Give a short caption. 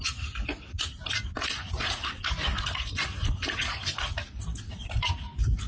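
Cooked crab shells cracking and crunching as they are broken apart by hand and chewed, a quick irregular run of sharp cracks and clicks.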